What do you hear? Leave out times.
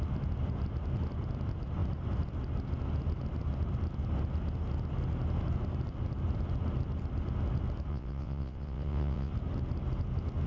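Car driving along a road: a steady low rumble of tyres and engine, with no changes.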